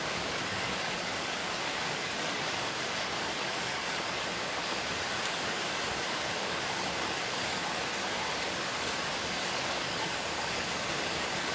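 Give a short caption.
Heavy rain falling steadily onto a concrete street, an even, unbroken hiss.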